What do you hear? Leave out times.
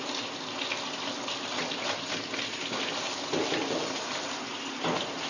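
Handheld shower head spraying steadily, the water splashing onto a dog's wet curly coat and into a grooming tub, with the spray partly covered by a hand to soften its force.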